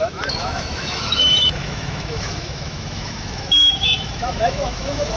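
Street ambience of people talking over a steady traffic rumble, with two short high-pitched vehicle horn toots, one about a second in and a louder one about three and a half seconds in.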